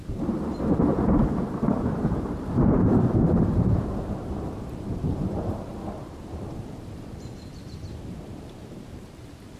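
A rolling thunderclap: a low rumble builds, cracks loudest twice, about one and three seconds in, then rolls on and slowly fades away.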